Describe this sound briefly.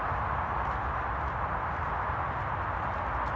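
Footsteps of a person walking on a grassy path, over a steady background rumble and hiss.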